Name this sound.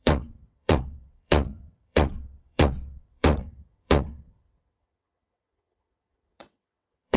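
hammer on anvil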